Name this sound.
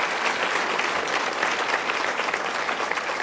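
audience applause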